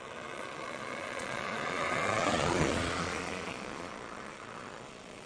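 A car passing close by on the highway: engine and tyre noise swell to a peak about halfway through, then fade as it goes away.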